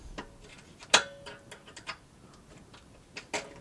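A few small metallic clicks of a hex key working the belt-clamp bolts, with one louder click about a second in that rings briefly, and a couple of fainter ones near the end.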